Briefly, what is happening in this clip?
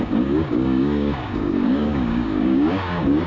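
KTM 300 XC-W two-stroke single-cylinder engine revving up and down in short bursts while climbing a rocky trail.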